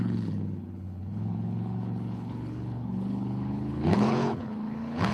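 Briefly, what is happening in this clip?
Formula Offroad buggy's engine pulling hard up a steep dirt slope.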